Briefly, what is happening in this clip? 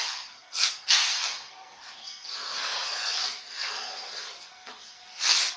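Rice being winnowed on a muram (winnowing tray) to separate it from the bran: the grain swishes and rattles across the tray with each toss.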